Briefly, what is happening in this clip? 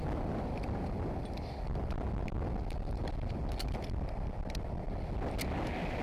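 Wind buffeting a worn camera's microphone high on a building facade: a loud, steady rumble, with scattered light clicks throughout.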